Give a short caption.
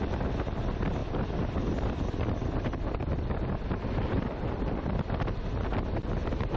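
Steady wind rushing and buffeting over the microphone of a motorcycle riding at speed, a dense low roar with no clear engine note above it.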